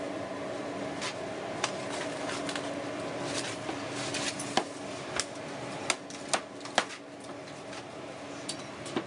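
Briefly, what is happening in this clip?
Machete chopping roast pork on a cutting board.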